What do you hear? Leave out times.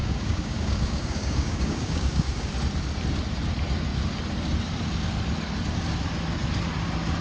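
2001 Toyota Avalon's 3.0 V6 idling with a low, uneven rumble; the engine has a slight misfire.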